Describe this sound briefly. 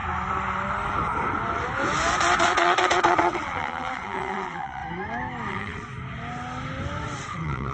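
Drift car on a run: the engine revs up and down again and again as the car slides, with tyres skidding and squealing.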